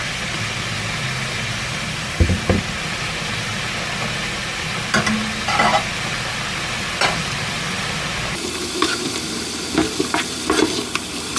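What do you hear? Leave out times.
Tomato sauce sizzling in a frying pan while a spatula stirs pasta through it.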